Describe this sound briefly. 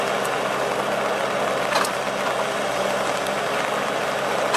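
Valmet 840.3 forwarder's diesel engine running steadily under hydraulic load as its crane lifts a log onto the load, with a few sharp knocks.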